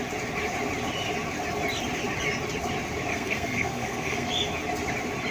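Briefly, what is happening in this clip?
A large flock of 18-day-old broiler chicks calling all at once, a continuous chorus of short peeps and clucks, over a steady hum with a few constant tones.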